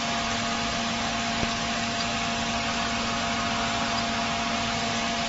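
Steady hum and hiss of room background, with a couple of faint small clicks.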